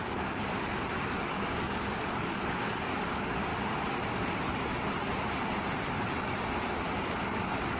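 Shallow mountain stream rushing over rocks and a small cascade: a steady, even rush of water.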